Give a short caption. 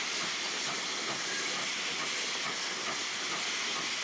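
4-8-2 colliery steam locomotive hissing as steam escapes around its cylinders while it moves slowly.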